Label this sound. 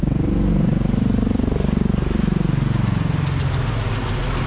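tiltrotor aircraft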